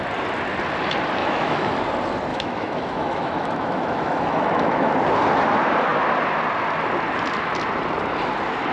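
Steady rushing wind and road noise from riding a bicycle, swelling slightly around the middle.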